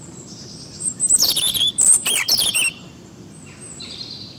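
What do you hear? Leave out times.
European robin singing.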